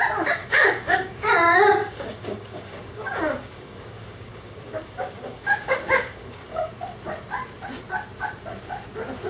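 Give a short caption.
Three-week-old Bernese mountain dog puppies crying.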